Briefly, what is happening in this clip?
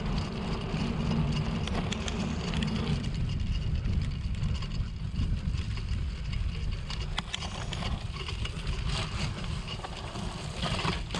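Wind rumbling on the microphone of a camera carried by a cyclocross rider racing over rough ground, with the bike rattling and a few sharp knocks.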